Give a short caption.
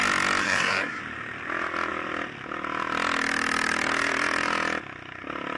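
Side-by-side UTV engine revving hard over sand dunes, its pitch climbing and dropping again and again as the throttle is worked. Bursts of rushing noise come and go.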